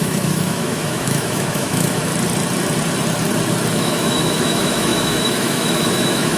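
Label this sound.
truck engine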